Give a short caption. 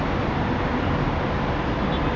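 Steady road traffic noise from a busy multi-lane road of cars and buses, a continuous even wash.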